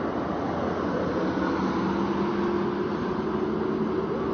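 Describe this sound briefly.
Hino 500 truck's diesel engine pulling away at low speed, its drone rising slowly in pitch as it gathers speed.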